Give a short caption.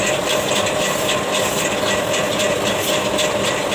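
A steady mechanical hum with an even pitch running through it, unchanging throughout.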